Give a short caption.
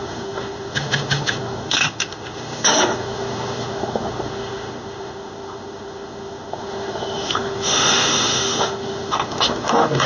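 Steady electrical hum under a few light clicks and taps as a soldering iron and a plastic clamp holding a freshly soldered XT60 connector are handled.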